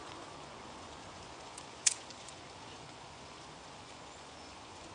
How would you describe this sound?
Soundscapes > Nature
Sticks snapping in nature
Sticks snapping in a forest with trees rustling and birds chirping. Recorded with a Rode NTG-3.